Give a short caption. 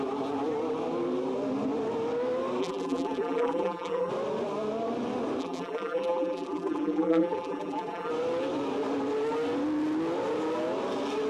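Formula 1 cars' turbocharged V6 engines accelerating hard, pitch climbing and dropping back again and again as they shift up through the gears.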